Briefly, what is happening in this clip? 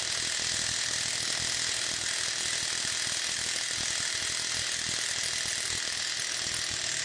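Cordless impact wrench hammering steadily on a bus wheel's lug nut, working to break it loose.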